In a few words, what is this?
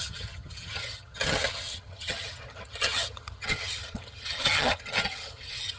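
scraping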